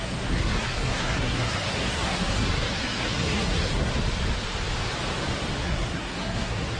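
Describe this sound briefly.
The Stuibenfall waterfall rushing close by.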